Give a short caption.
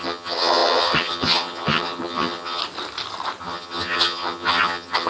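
Chewing and wet mouth clicks of a person eating spicy beef and chicken intestines with rice by hand, a quick irregular run of smacks and squelches.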